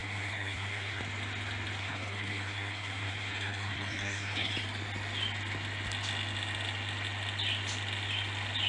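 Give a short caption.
Steady low hum of aquarium equipment, such as air pumps and filters, with an even wash of running water over it. A few faint, short high chirps come through now and then.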